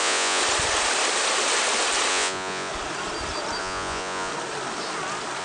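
Shallow rapids of the young Mississippi River rushing in a loud, even wash. About two and a half seconds in it cuts to a quieter flow of water over the rocks, with faint voices.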